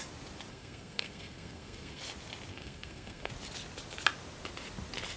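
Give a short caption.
A square of origami paper being handled and folded by hand.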